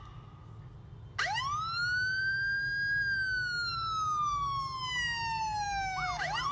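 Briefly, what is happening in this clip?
Emergency-vehicle siren, likely playing from a phone's speaker.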